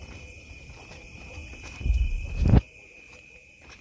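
Crickets chirping steadily in a high, pulsing trill at night, with a brief low rumble about halfway through that is the loudest sound.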